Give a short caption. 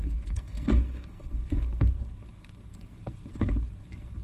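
Syrian hamster feeding at a lettuce leaf in wood-shavings bedding: irregular crisp crunches, nibbles and rustles.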